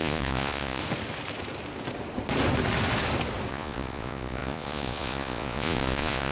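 Aerial firework shells bursting: a quick cluster of sharp pops at the start, then two heavy booms, about two and a half seconds and six seconds in, each trailing off in a long low rumble.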